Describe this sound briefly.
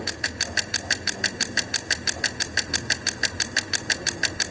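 Wind-up mechanical egg timer (Wrangler Blue Bell) ticking steadily with a quick, even beat as its clockwork runs down.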